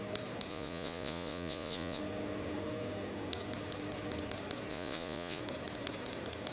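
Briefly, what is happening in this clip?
A loose red mechanical keyboard switch pressed repeatedly between the fingers, its plastic stem giving short sharp clicks.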